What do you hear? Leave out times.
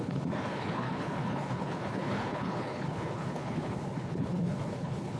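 Car interior noise while driving.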